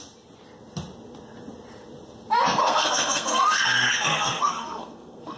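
Laughter breaks out about two and a half seconds in and lasts a couple of seconds before fading.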